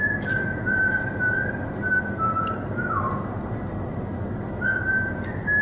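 A person whistling a tune: a string of short held notes, one sliding down about halfway through, then a break of about a second before the tune picks up again.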